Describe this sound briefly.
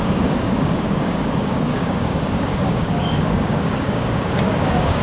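Heavy storm-swell surf breaking and washing up the beach, a steady rush of noise, with wind on the microphone.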